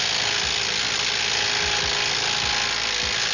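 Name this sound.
impact wrench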